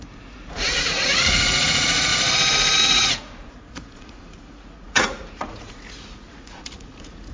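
Cordless impact driver spinning the worm screw of a hose clamp to tighten it. The motor whine rises as it spins up about half a second in, runs steady for about two and a half seconds, then stops. A single sharp click follows a couple of seconds later.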